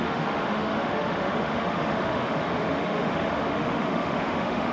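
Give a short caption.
1941 Axelson 14x30 gearhead engine lathe running steadily, turning a steel shaft under a cut.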